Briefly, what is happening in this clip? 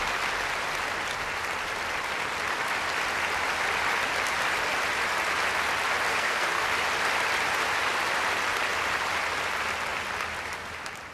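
Large concert audience applauding steadily.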